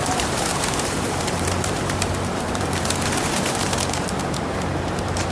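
Pigeons, with a dense flurry of short sharp clicks over a steady low hum; the clicks thin out near the end.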